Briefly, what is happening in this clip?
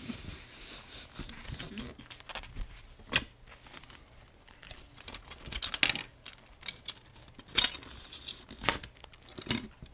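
Handling noise from a rusty diecast model car being turned over in gloved hands: irregular small clicks and taps as its hinged engine cover and doors are opened and closed and the metal body knocks on the tabletop, over a soft rustle of the fabric gloves, with a few sharper knocks along the way.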